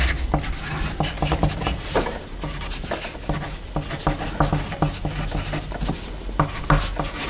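Writing by hand on a sheet of paper: faint, irregular scratching strokes as words are copied out one after another.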